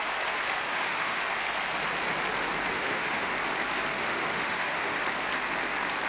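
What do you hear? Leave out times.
Large audience applauding steadily.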